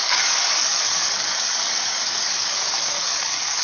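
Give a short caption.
Single-burner camp stove hissing under a copper frying pan.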